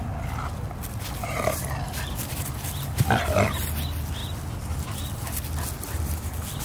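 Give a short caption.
A Siberian husky and a Belgian Malinois puppy play-fighting.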